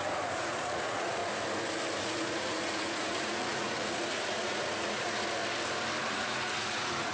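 A field of IMCA Northern SportMod V8 dirt-track race cars running at speed together. Their engines are loud and steady, with several overlapping pitches that shift as the cars go through the turns.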